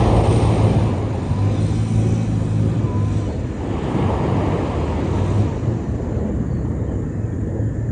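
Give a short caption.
Sea waves breaking and washing ashore.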